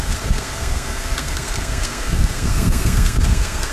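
A steady low rumble of background noise, uneven in level, with a faint hum and a few faint clicks of computer keys being pressed.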